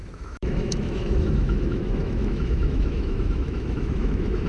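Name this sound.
rumble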